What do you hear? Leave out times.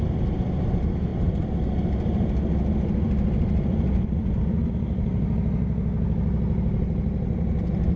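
Cruiser motorcycle engine running steadily at road speed, heard from on board the bike.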